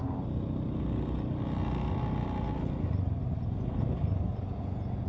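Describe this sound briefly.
Diesel engine of a Yanmar AW70V crawler combine harvester running steadily as the machine travels.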